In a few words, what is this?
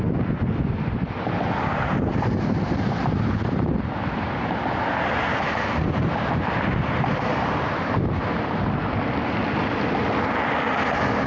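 jet engine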